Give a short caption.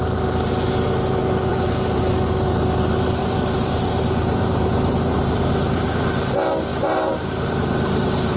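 BNSF diesel freight locomotives running as they approach and pass, a steady engine drone with the rumble of the train's cars on the rails, growing louder as the train comes closer.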